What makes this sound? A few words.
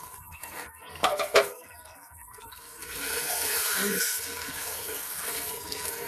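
frying food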